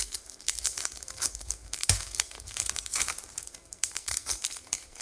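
Foil wrapper of a hockey card pack being torn open and crinkled, a dense run of irregular crackles, with a single thump about one and a half seconds in.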